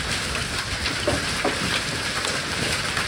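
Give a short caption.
Hailstones and rain pelting rooftop solar panels and the roof: a dense, continuous patter with many sharper individual clicks of stones striking. A brief low rumble comes late on.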